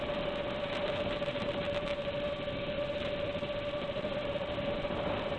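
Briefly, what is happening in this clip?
Audio carried over an analog FPV video link: a steady whine over a hiss of static.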